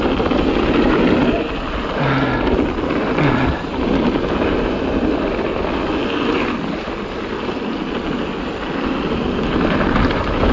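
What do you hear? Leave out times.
Mountain bike being ridden along a trail: a steady rush of wind on the microphone and tyre noise over the dirt, with frequent knocks and rattles from the bike over bumps.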